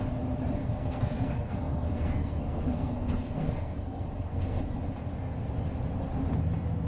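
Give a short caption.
Inside a 2004 Eldorado EZ-Rider II transit bus under way: its Cummins ISB six-cylinder diesel and Allison automatic running steadily with road noise, and short rattles from the cabin now and then.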